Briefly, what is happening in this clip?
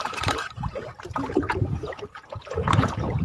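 Sea water lapping and slapping against the hull of a small boat, with irregular low bumps on the microphone.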